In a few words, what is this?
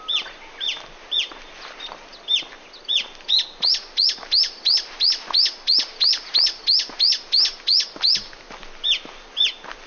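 bird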